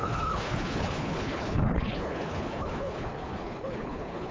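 Rushing whitewater and splashing around a kayak running a rapid, with a louder, muffled splash about halfway through.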